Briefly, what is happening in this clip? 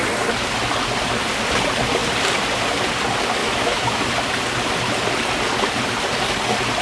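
Shallow forest stream running over rocks.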